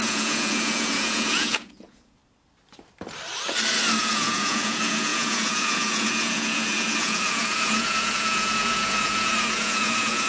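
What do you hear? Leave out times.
Ryobi cordless drill spinning a wire wheel brush against the metal brake pedal assembly of a 1969 VW Beetle, stripping it to bare metal.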